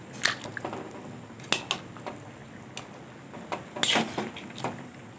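Metal spoon clinking and scraping against a steel kadai while stirring and lifting pieces of mutton in curry, in scattered knocks with a longer, loudest scrape about four seconds in.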